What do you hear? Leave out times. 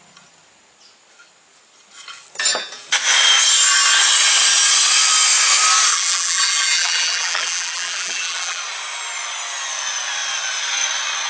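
Handheld electric circular saw cutting a block of sonokeling (Indonesian rosewood): a couple of knocks early on.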